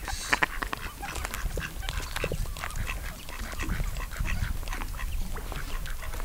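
Mallard ducks quacking in short, scattered calls over a steady low rumble.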